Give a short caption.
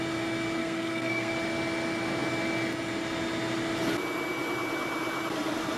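Benchtop drill press running steadily with a large hole saw cutting into a softwood block.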